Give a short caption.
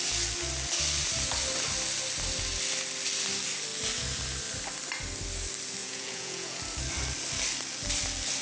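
Food sizzling and frying in a hot pan while it is stirred.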